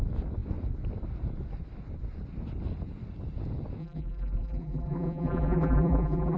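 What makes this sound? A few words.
wind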